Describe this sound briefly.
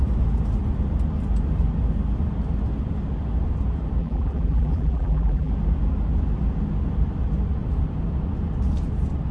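Steady low road and engine rumble of a vehicle driving through a road tunnel at about 50–60 km/h, heard from inside the vehicle.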